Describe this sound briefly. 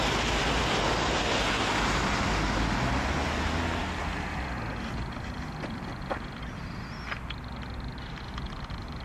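Road traffic.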